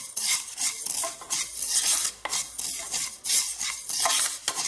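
Spatula stirring and scraping sesame seeds being dry-roasted in a nonstick pan: quick repeated scrapes, about two a second, with the seeds rustling against the pan.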